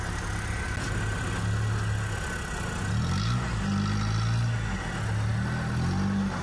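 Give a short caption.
Off-road vehicle's engine running at a steady idle.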